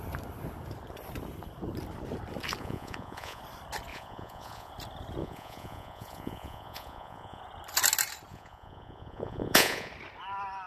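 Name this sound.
shotgun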